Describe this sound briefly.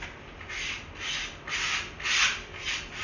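Sandpaper rubbed by hand over a dried putty patch on a plastered wall, in short back-and-forth scratchy strokes.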